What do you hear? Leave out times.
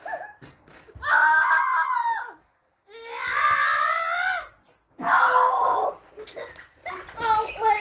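Children's voices screaming and yelling in a string of loud cries.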